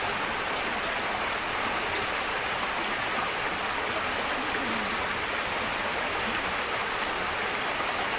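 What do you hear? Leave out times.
Steady rush of a forest stream running.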